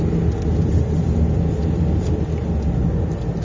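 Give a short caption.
Car engine and tyre noise heard from inside the cabin while driving.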